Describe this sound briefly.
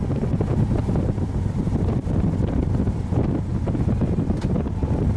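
Motorcycle engine running under way, with wind noise on the microphone.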